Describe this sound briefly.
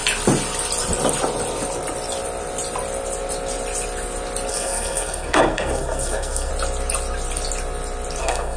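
Toy sink's battery water pump humming while water runs from its plastic faucet into the basin, with occasional clicks and taps as toy food and ducks are handled.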